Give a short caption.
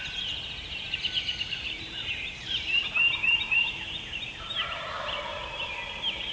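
Wild turkey gobbling over and over, each gobble a short rattling burst.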